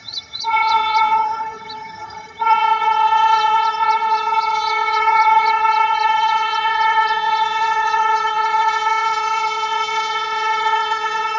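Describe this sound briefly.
Vande Bharat Express electric train horn: a quick run of short toots.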